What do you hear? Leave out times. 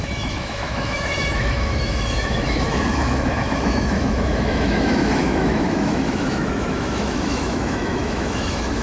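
Freight train cars rolling past close by. The wheels on the rails make a loud, steady rumble, with high, steady squealing tones from the wheels over it.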